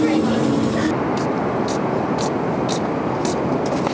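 Steady rumbling noise of street traffic, with faint high ticks about twice a second after the first second.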